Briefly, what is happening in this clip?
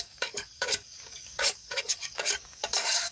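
A spoon scraping and knocking against a camping cook-set pot and pan while scooping out rice.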